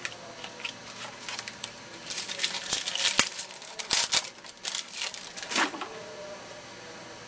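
Trading cards and their packaging being handled: a flurry of rustling and crinkling that grows busiest in the middle and ends about six seconds in.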